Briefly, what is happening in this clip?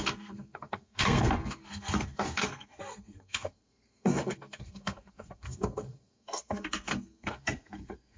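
Hammer striking a screwdriver held in a garbage disposal's dishwasher inlet to knock out the plastic knockout plug.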